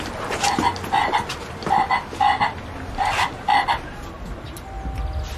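A frog croaking in two-note calls, three pairs about a second apart, each note short and clearly pitched.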